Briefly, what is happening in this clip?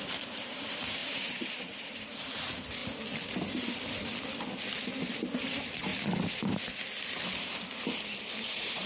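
Bees buzzing around a colony clustered on a fallen log, mixed with rustling of dry grass and leaves and a few knocks.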